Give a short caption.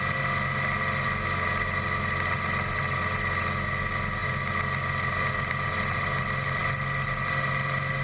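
Motor vehicle engine running steadily while driving, with road and wind noise.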